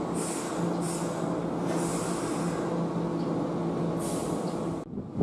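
Keihan electric train at the station platform: a steady hum, broken by several short hisses of brake air. About four and a half seconds in, the hissing stops and a louder low rumble takes over.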